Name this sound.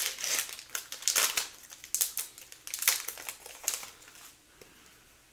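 foil wrapper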